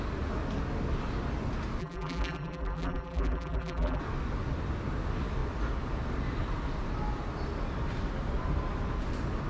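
Moving walkway running under the riders: a steady low rumble with hiss, and one sharp click about two seconds in.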